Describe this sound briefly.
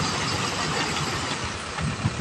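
Heavy diesel engine of a construction vehicle running steadily.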